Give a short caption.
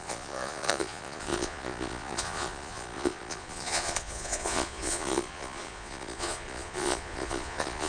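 Soft, powdery frozen ice chunks being bitten and chewed: a run of irregular crisp crunches.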